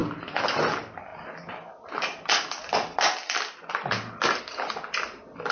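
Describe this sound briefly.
Cooked king crab shell being broken apart by hand: a run of sharp cracks and snaps as the spiny legs are pulled and split.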